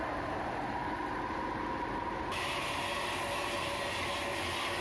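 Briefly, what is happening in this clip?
Electric motor driving a heavy flywheel through a V-belt and pulley, running steadily at about 1000 rpm with a steady whine.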